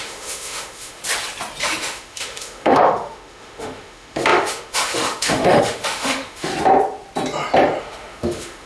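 Hand plane working the edge of an oak slab: short wooden strokes and knocks, about one a second from about two and a half seconds in, after a stretch of quieter handling clicks.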